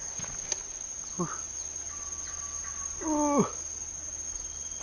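Loud, steady, high-pitched drone of insects in the riverside trees, unbroken throughout, with a short falling vocal call about three seconds in.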